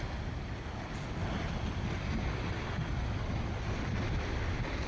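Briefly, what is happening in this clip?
Wind buffeting the microphone in a low, uneven rumble, over small waves washing onto a riverbank.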